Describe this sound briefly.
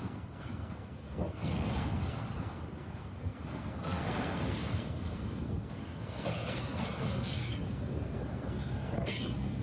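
Double-stack intermodal well cars of a freight train rolling past close by: a steady, loud rumble of steel wheels on rail, with high-pitched wheel squeal coming and going several times.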